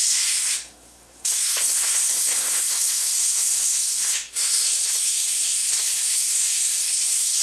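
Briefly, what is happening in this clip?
Compressed air hissing from a pistol-grip air blow gun as it blows out an AR-15 lower receiver.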